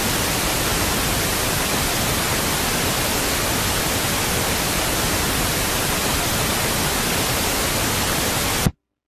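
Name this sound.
static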